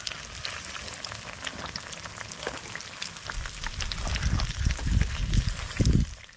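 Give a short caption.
Batter-coated potato pieces (viazi karai) deep-frying in hot vegetable oil: a steady sizzle with constant fine crackling.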